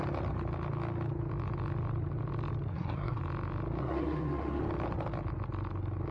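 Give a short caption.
A steady vehicle rumble with a constant low drone running unbroken.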